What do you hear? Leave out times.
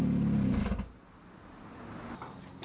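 Mazda Miata's four-cylinder engine cranking on the starter, pausing.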